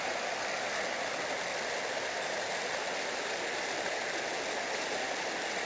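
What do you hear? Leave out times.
River water rushing over rocks and rapids, a steady, even rush of water.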